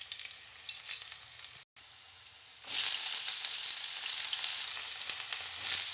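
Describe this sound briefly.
Chopped garlic sizzling in hot oil in a steel wok.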